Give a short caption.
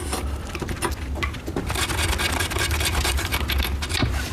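Workshop handling noise from taking apart an old Riga moped: scattered clicks, knocks and rustling.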